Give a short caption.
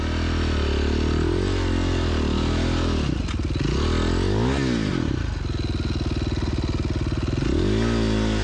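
A 2009 KTM 530 EXC's single-cylinder four-stroke engine being ridden on a dirt trail, the revs rising and falling over and over as the throttle is worked.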